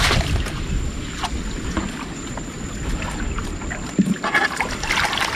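Water splashing and churning as a long-handled scoop net is swept through the water inside a bamboo fish trap full of fish, over a steady low rumble. A few separate splashes at first, then denser splashing from about two-thirds of the way in.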